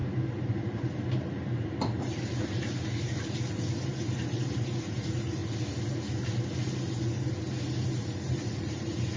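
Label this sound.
water tap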